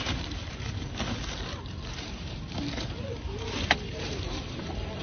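Shop ambience of faint background voices and handling noise, with one sharp click about three and a half seconds in.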